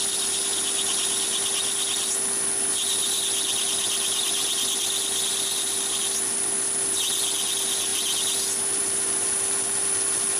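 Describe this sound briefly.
Chinese mini lathe running with a steady motor whine while a carbide insert turning tool cuts a spinning brass bar.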